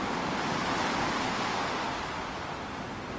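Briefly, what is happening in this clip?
Sea water rushing past the bow of a coastal passenger ship under way.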